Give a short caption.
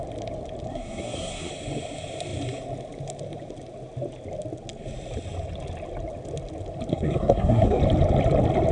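A scuba diver breathing slowly through a regulator underwater.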